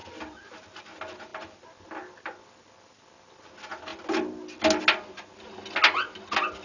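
Drum of a Hotpoint WT960 washing machine squeaking as it is turned by hand: a run of short squeaks, a pause of a second or two, then louder squeaks with rising-and-falling squeals toward the end.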